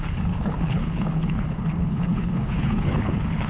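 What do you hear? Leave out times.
Steady wind rush and low rumble on the microphone of a moving MS Energy X10 electric scooter, with a constant low hum under it.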